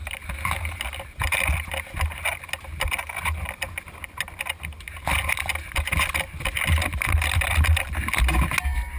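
Knocking and rumbling from an action camera mounted on an airsoft rifle as the player moves, with many sharp clicks and knocks that grow denser about halfway through.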